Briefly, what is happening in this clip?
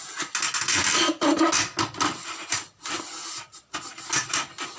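A cloth rubbing and wiping over the plastic cover and body of an electric juicer in irregular scrubbing strokes, with small knocks and scrapes as the plastic parts are handled.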